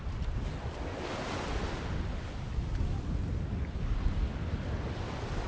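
Sea surf washing onto a sandy beach, swelling about a second in, with wind buffeting the microphone as a steady low rumble.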